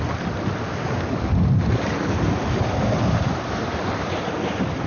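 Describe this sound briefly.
Sea surf washing and breaking against shoreline rocks, swelling and easing in slow surges, with wind buffeting the microphone in a few short low gusts.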